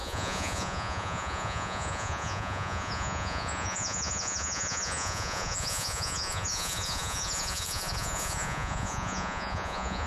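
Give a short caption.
Birdsong in the dawn chorus: several birds singing high, rapid trills and repeated phrases over a steady low background rumble.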